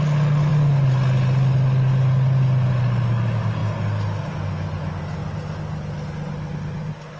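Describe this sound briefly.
Engine of a Thai Seng Yont tracked rice combine harvester running as the machine travels across the field.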